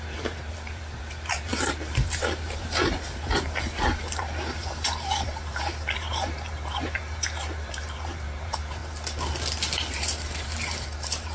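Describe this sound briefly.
Close-miked chewing and mouth sounds: irregular soft crunches and clicks at uneven spacing over a steady low hum.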